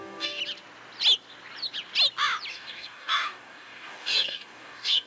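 Birds calling and chirping in a daytime ambience track: a string of short, high, swooping calls, one every second or less.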